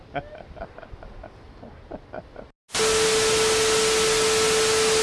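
A man laughing in short bursts. Then, about two and a half seconds in, a sudden cut to loud TV static: an even hiss with a steady tone running through it, which stops abruptly near the end.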